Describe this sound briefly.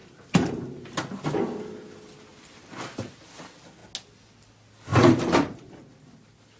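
Rummaging in an old car's trunk: rustling of debris and knocks and clunks of loose metal body parts being moved and lifted out.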